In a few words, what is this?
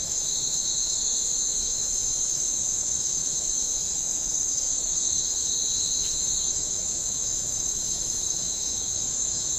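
insects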